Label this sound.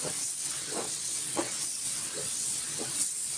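spray gun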